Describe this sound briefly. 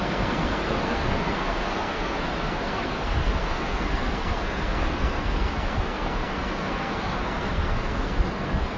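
Steady wind noise buffeting the microphone, mixed with the even wash of distant surf on a wide open beach.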